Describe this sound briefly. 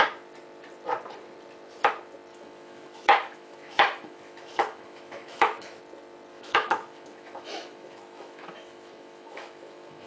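A kitchen knife chopping cucumber on a plastic cutting board.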